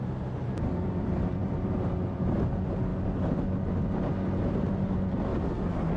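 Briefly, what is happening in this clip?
Yamaha two-stroke outboard motor running with the boat under way.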